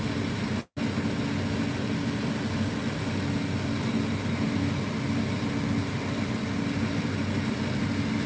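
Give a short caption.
Steady drone of a New Holland CR8.90 twin-rotor combine heard from inside its cab, the machine harvesting wheat with its unloading auger running.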